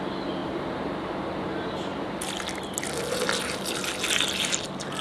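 Milk poured from a plastic jug into a glass blender jar onto solid ingredients, an irregular splashing pour that starts about halfway through; before it only a faint steady background hum.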